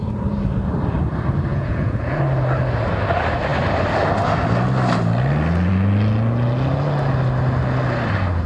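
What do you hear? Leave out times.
A 350 hp Mitsubishi Starion rally car's engine revving hard, its pitch climbing and dropping again and again through gear changes and passes, over the rush of tyres sliding and spraying sand.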